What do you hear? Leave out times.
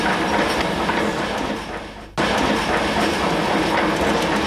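Cassoli RA C1 toilet-roll wrapping machine running, its cam discs, linkages and chain drive making a steady, rapid mechanical clatter.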